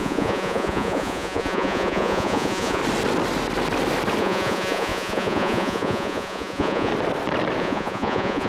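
Many fireworks going off at once: a steady, dense run of pops and bangs with no break.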